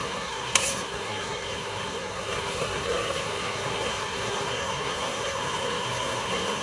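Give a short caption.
Dakbokkeumtang sauce bubbling and sizzling in a griddle pan over high heat, a steady crackling simmer.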